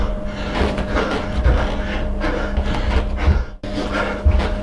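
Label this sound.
breathing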